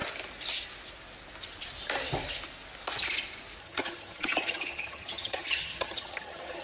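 Tennis rally on a hard court: rackets striking the ball and the ball bouncing, a string of sharp pops coming every half second to a second.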